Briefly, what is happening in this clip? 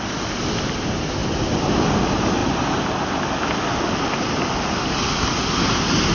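Sea surf: waves breaking and washing foam up the shore, a continuous rush that swells and eases as each wave comes in.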